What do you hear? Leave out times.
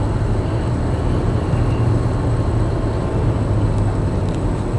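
A car driving, heard from inside the cabin: steady tyre and engine noise.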